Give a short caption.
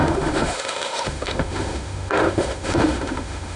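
Handling noises of brake caliper parts being assembled by hand.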